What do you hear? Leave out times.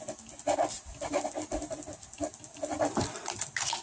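Felt-tip artist pen writing on paper: faint, scattered scratching strokes of the nib.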